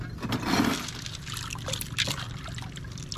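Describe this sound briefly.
Wet bitanga snail shells clicking and rustling against each other as hands sift through a pile of them.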